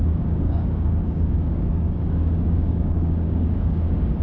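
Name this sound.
car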